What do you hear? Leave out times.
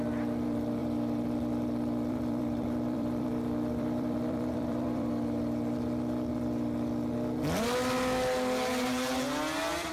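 Nitrous Suzuki Hayabusa drag bike's inline-four engine at the starting line, revving unevenly.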